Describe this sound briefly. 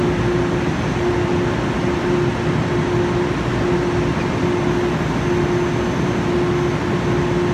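Budd M3A electric multiple-unit train standing at the platform.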